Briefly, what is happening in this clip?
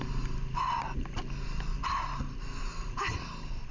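Water sloshing and splashing around a camera held at the surface of a fast-flowing river.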